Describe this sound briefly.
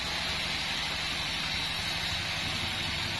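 Band sawmill (a Bandsaw36 band saw) running and sawing lengthwise through a mahogany log: a steady, even machine noise of the motor hum with the hiss of the blade in the wood, unchanged throughout.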